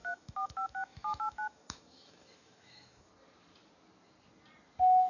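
Samsung Galaxy S7 keypad dial tones: eight short two-note touch-tone beeps in quick groups of two, three and three as digits are pressed, then a sharp click. Near the end comes a single louder, slightly longer beep.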